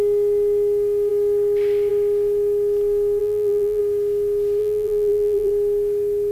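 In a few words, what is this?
saxophone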